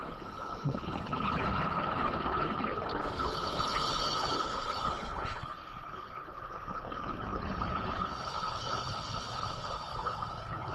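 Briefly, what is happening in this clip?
Scuba regulator breathing underwater.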